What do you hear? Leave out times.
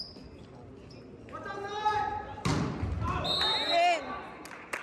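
A volleyball being struck in a rally in a gym hall.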